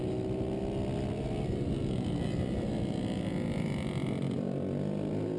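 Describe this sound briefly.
Pit bike's YX 140cc single-cylinder four-stroke engine under race load, heard on board. It revs hard, its pitch climbing and dropping again and again as it accelerates out of corners and backs off into them.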